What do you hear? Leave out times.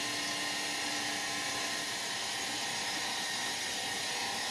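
Diamond circular saw blades of an automatic stone profiling machine cutting stone under water spray: a loud, steady grinding whine with a high sustained tone over the motor's run.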